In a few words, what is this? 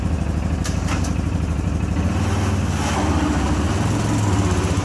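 ATV engine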